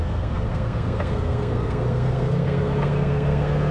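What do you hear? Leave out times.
Can-Am Maverick X3 UTV engine heard from the driver's seat, running steadily.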